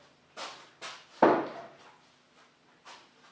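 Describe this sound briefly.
Heavy metal woodturning scroll chucks being handled, picked up and set down on a lathe bed: a string of knocks and clunks.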